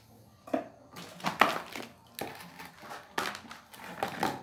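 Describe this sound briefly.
Irregular scraping, knocking and gritty crunching as a plastic tub of damp clay is handled beside an upturned bucket mold and set down on a work table, and the damp clay is worked onto the mold and compacted.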